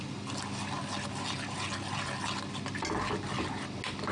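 Silicone spatula stirring starch slurry into a simmering broth in a small hammered metal yukihira saucepan, scraping the pan in repeated strokes as the ankake sauce thickens. A knock against the pan about three seconds in, over a steady low hum.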